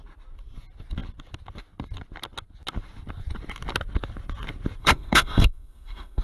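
Bicycle rattling and clattering over a rough surface: a run of sharp knocks that grows denser and louder, loudest about five seconds in, over a steady low wind rumble on the microphone.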